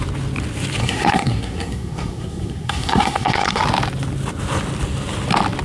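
Dry red dirt cakes crunching and crumbling as hands squeeze them apart, the grit spilling onto loose dirt. There is a sharp crunch about a second in, a longer run of gritty crumbling around the middle, and two more crunches near the end.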